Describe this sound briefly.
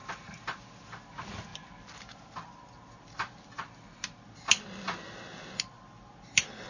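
Scattered clicks and taps of hands handling wires, connectors and small parts on a wooden workbench.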